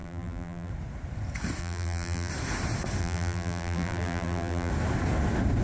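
Ocean surf washing in the dark, with wind buffeting the microphone; the wash swells from about one and a half seconds in and is loudest near the end. A single sharp click about halfway through.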